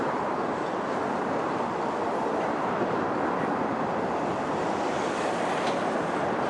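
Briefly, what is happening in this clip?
Long freight train's cars rolling steadily across a railway bridge: a continuous, even noise of steel wheels on the rails.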